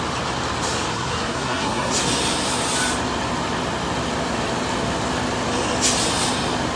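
A semi truck's diesel engine running steadily at low speed as the tractor-trailer backs up, with three short hisses of compressed air from its air brake system.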